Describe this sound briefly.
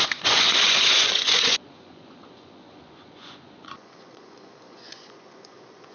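A disposable plastic piping bag crinkles as it is handled over a jug and filled with batter, in three spells of crackling.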